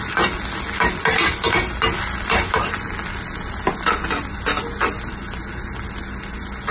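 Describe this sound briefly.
Chopped red onion and garlic sizzling in oil in a stainless steel pan.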